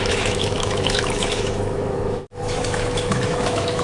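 Water pouring in a steady stream from a plastic bottle into a plastic bowl already holding fruit, jelly and syrup, splashing into the liquid. The sound cuts out briefly about halfway through, then carries on.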